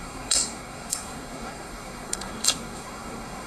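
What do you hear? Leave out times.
Raw shrimp being peeled by hand: a string of sharp, crisp clicks as shells and legs snap off.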